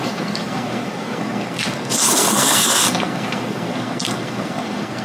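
A person slurping Chapagetti black-bean-sauce noodles: one loud slurp about two seconds in that lasts under a second, with quieter chewing around it.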